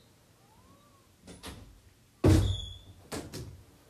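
A few knocks: soft ones about one and a half seconds in, then a loud thump a little past halfway with a brief ringing after it, then two lighter knocks.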